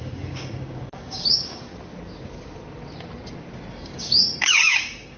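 Alexandrine parakeet giving several short, high squawks, with the loudest call about four and a half seconds in.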